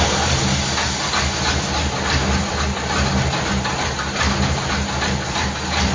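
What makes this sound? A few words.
car engine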